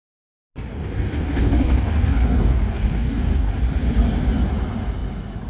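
A train passing: a loud low rumble with a noisy hiss over it. It cuts in suddenly about a second in, after silence, and slowly eases off.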